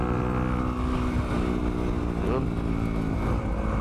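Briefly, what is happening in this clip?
Motorcycle engine under way, heard from the rider's position with wind noise.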